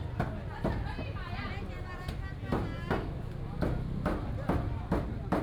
Ln., Zhongzheng Rd., Longtan Dist. - traditional market
Walking in the market, Traffic sound